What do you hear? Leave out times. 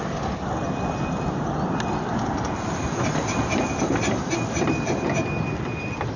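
10¼-inch-gauge miniature steam locomotive and its passenger coaches running past close by.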